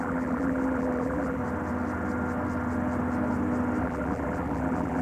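Diesel locomotive running, a steady droning hum.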